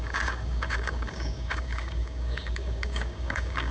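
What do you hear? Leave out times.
Light plastic clicks and taps as the two halves of a cheap press-fit plastic toy dump truck are pushed and snapped together by hand: a few scattered sharp clicks.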